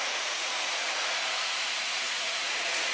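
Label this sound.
laser cutter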